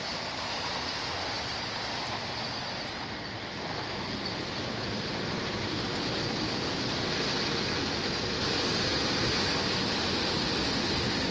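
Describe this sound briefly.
Freight train hauled by an FS E652 electric locomotive rolling past: a long string of loaded open wagons making a steady, loud noise of steel wheels on rails.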